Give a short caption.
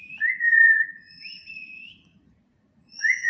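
Black-capped lory whistling.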